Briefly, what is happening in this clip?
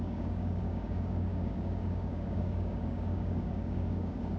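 Amtrak California passenger diesel locomotive standing at the platform, its engine running with a steady low hum.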